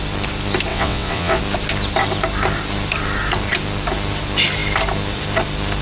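A spanner working loose the rusty holding-down nuts of an old open-crank stationary engine: irregular light metallic clicks and taps, a few every second.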